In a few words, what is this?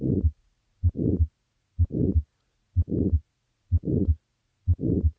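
heart murmur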